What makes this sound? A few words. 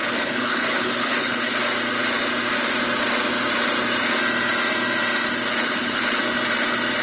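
milling machine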